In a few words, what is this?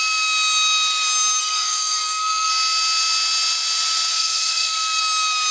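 router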